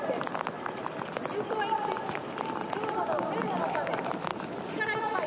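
A person's voice reciting the athletes' oath through a microphone, with scattered sharp clicks.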